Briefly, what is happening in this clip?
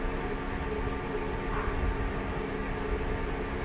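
Steady room background noise: an even hiss and low rumble with a few faint steady hum tones running throughout, with no distinct events.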